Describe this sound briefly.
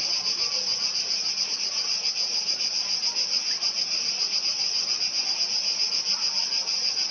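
A dense chorus of insects shrilling steadily and high-pitched, without a break.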